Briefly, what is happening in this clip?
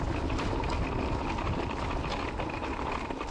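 Electric mountain bike being ridden over a rough trail: continuous rumbling tyre and wind noise with a steady patter of rattles and clicks from the bike.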